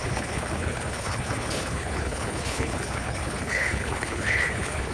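Steady rush of heavy rain and the flooded river, with a bird calling twice, two short calls under a second apart, about three and a half seconds in.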